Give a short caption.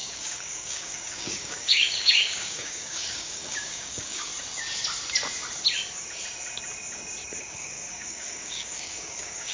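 Tropical rainforest ambience: a steady high-pitched insect drone.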